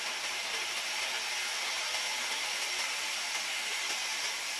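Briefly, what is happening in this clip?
Large vertical band saw ripping a wooden plank lengthwise: a steady, hissing rush of the blade running through the wood.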